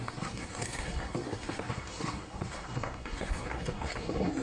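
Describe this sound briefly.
Footsteps crunching on a dirt forest trail, many short irregular steps. Brief snatches of voices cut in now and then.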